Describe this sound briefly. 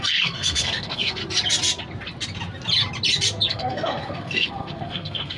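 A flock of budgerigars chattering: short, high, scratchy chirps and squawks in irregular clusters.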